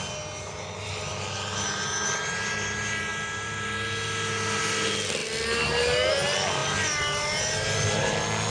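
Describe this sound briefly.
Nitro RC helicopter's Gaui 37SZH glow engine with muffler, running at high rpm.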